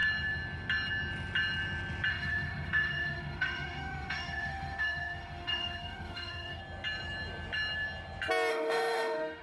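Canadian Pacific diesel locomotive passing close by with a heavy engine rumble while its bell rings steadily, about one and a half strokes a second. Near the end the horn sounds once for about a second.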